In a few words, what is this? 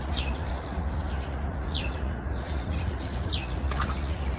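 bird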